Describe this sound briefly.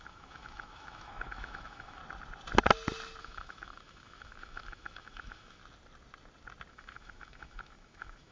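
Dry fallen beech leaves rustling and crackling underfoot as someone moves across the forest floor, in irregular small crunches.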